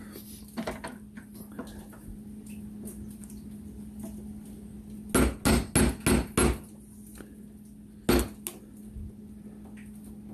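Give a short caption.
Hand-hammer taps ringing on a steel punch held against a stuck bearing on the handlebar spindle of a 1973 Moto Guzzi Eldorado.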